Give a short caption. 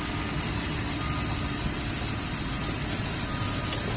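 Diesel engine of a 2002 International Thomas-bodied school bus idling steadily.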